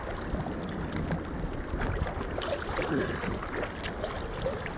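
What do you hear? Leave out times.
Choppy sea water sloshing and splashing right at the microphone, with many small splashes as a gill net is paid out into the water, and wind on the microphone.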